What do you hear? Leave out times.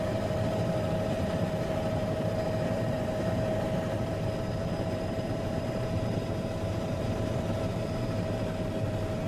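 Aircraft engine droning steadily, heard from inside the cabin during flight: an even low rumble with a constant whine.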